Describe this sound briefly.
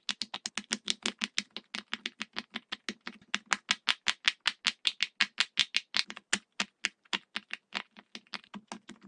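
Silicone pop-it fidget toy bubbles being pushed in by fingertips.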